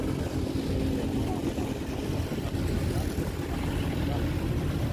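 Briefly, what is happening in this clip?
Outdoor street noise: vehicle engines running with voices in the background.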